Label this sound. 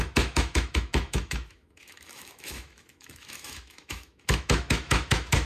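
meat mallet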